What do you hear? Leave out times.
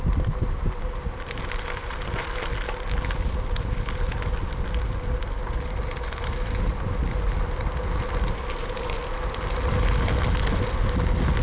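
Riding a bicycle on a gravel road.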